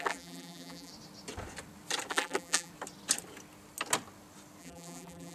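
Clicks, knocks and rattles of a coiled rubber power cable and its metal plug being handled and gathered up, most of them in a cluster in the middle. A faint steady hum runs underneath.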